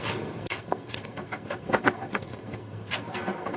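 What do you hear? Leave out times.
Plastic body-filler spreader swiping filler across a steel fender patch: a run of short, faint scrapes at an uneven pace.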